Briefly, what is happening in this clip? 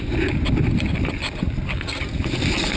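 Wind rumbling on a handlebar-mounted camera's microphone as a mountain bike is ridden over a snowy forest trail, with scattered clicks and knocks from the bike on the rough ground.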